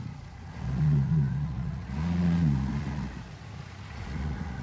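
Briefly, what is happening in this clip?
Yamaha 115 outboard motor on a speedboat towing an inflatable ride.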